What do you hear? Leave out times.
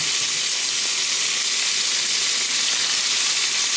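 Beef sizzling as it browns in hot oil in a large steel pot over a camp-stove burner on full blast: a steady hiss.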